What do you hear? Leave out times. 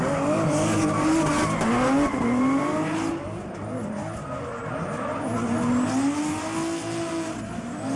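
Two drift cars in a tandem slide, their engines revving up and down again and again while the rear tyres spin and skid on the asphalt, throwing off heavy smoke.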